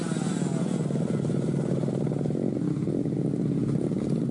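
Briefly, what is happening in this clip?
Two-stroke motorcycle engines revving.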